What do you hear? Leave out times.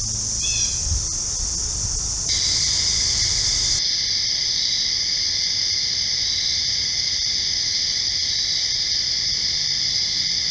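Insects singing steadily.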